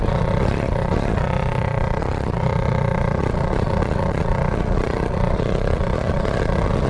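Mini bike engine running steadily under way, loud and close, with a slight rise and fall in pitch and some clatter.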